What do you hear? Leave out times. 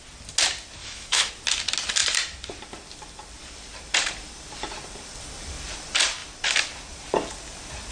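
Wet, sticky clicks and smacks of raw minced meat being rolled into balls between oiled hands and set down on a parchment-lined tray. They come irregularly, about a dozen short sharp sounds, sometimes several close together.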